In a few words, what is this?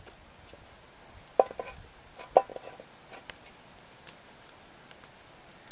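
pouring water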